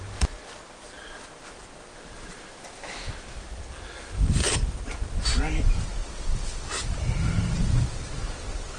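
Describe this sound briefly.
A Pro Plugger turf plugging tool is driven into the lawn underfoot and pulled out again, cutting out plugs of grass.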